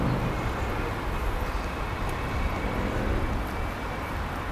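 Steady outdoor hum of distant road traffic, with some wind on the microphone.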